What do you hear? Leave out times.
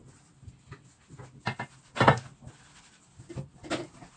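A cloth rubbing over kitchen cabinet doors, with light knocks and clicks as a cabinet door is opened and handled.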